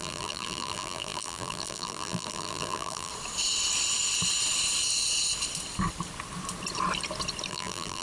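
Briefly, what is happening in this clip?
Scuba diver breathing through a regulator underwater.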